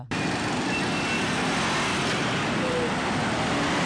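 Loud, dense street ambience: a crowd's chatter mixed with motorcycle and minibus engines.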